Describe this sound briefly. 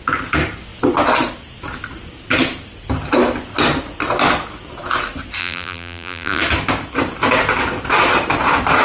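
Irregular clacks, taps and short rattles of board game pieces being handled and set down: cardboard tiles and 3D-printed plastic trays placed on a wooden table, with small pieces rattling in the trays.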